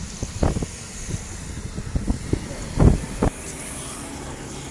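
Wind buffeting the microphone in irregular gusts over a low outdoor rumble, with the strongest gusts about a second in and near three seconds in. It then settles to a steadier, quieter low rumble.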